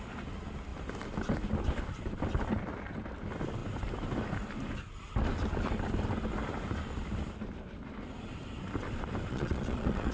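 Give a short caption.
Mountain bike riding fast down a dirt forest trail: tyres rolling and crunching over dirt and roots, with frequent sharp knocks and rattles from the bike over bumps, and rushing noise of air over the microphone.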